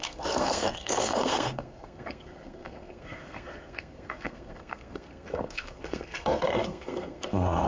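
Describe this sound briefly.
Close-miked eating: chewing and biting of Korean king dumplings and freshly made green onion kimchi.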